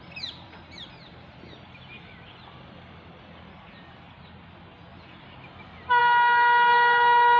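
Indian Railways WAP7 electric locomotive's horn sounding one long steady blast of about two seconds, starting about six seconds in, from a train approaching the station. Before it there is only faint background noise with a few short high chirps.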